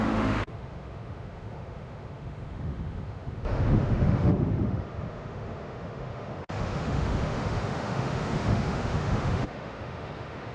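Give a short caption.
Outdoor wind rushing over the camera microphone as a steady hiss and rumble.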